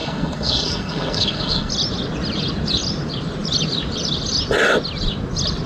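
Birds chirping in the background, many short high chirps overlapping one after another. A single brief knock sounds about five seconds in.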